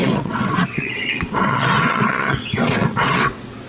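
A scratch-off lottery ticket being scratched, its coating scraped away in three stroke runs with short pauses between them.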